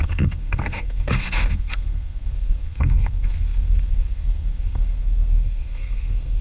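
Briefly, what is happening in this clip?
Small outboard fishing boat at sea: a steady low rumble with a faint hum, broken by scattered sharp knocks and clatter on the boat.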